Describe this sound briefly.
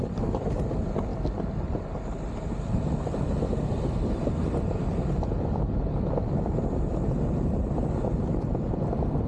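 Wind buffeting the microphone of a camera mounted outside a moving car, over the low rumble of tyres on a loose gravel road.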